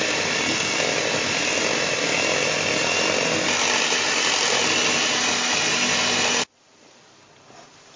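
AEG electric hand mixer running steadily at speed, its beaters whipping mascarpone cream in a stainless steel bowl. The motor cuts off suddenly near the end.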